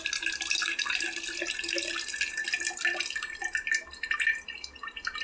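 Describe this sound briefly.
Liquid poured from a bowl into a glass bottle: a steady pour whose ringing tone rises in pitch as the bottle fills.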